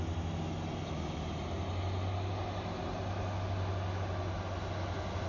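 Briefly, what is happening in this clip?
EP5500 Shark V wood grinder running under load, its engine a steady heavy hum with the grinding of green waste and branches.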